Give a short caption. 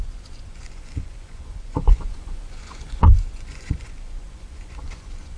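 Clear plastic bags around squishy toys crinkling and rustling as they are handled, with irregular knocks and bumps.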